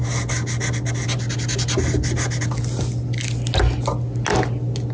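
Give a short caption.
Mr. Sketch felt-tip markers stroking across paper in short spells as small shapes are coloured in. A few sharp clicks and knocks come through.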